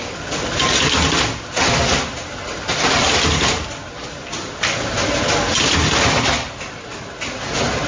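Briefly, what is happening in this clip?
Flywheel-driven clicker press cutting slipper soles from a red sheet.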